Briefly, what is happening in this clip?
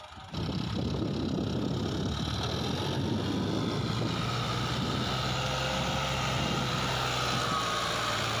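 Massey Ferguson 260 tractor's three-cylinder diesel engine running hard under load as it strains to pull a loaded trolley through loose soil.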